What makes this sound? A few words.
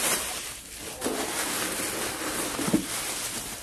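packaging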